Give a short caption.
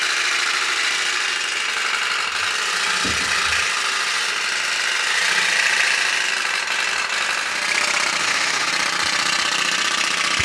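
Candle-powered put-put (pop-pop) boat running continuously with a rapid rattling putter. Its diaphragm boiler pops in and out as steam builds and condenses, pushing water out of the pipes and sucking it back in, which drives the boat forward.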